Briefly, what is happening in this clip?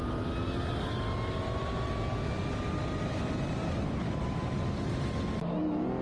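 High-performance car engine pulling hard at full throttle, its pitch climbing through the gears with several upshifts, over wind and road noise. It starts as a steady drone that slowly rises.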